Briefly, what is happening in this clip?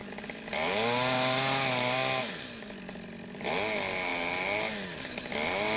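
Top-handle chainsaw cutting into an ash trunk in about six bursts of full throttle, the engine pitch rising and dipping as the chain bites, with the engine dropping back to idle briefly between bursts.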